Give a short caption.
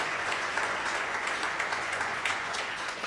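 Audience applauding with many hands clapping at once.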